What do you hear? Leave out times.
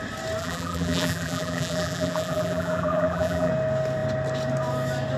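MAN Lion's City G CNG articulated bus running under way, its MAN E2866 gas engine and Voith automatic gearbox giving a steady drone with a high transmission whine on top.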